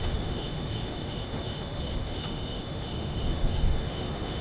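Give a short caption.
Crickets chirping in a steady, even pulse over a low background rumble.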